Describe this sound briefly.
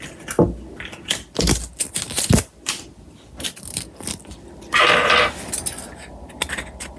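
Small hard-plastic clicks and knocks from handling a Kinder Surprise egg's yellow plastic capsule.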